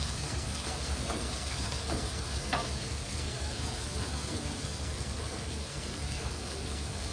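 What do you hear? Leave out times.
Chopped shallots and garlic sizzling in hot oil in a nonstick wok, stirred with a wooden spatula that scrapes and ticks against the pan now and then.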